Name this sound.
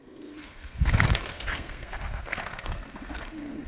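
pigeon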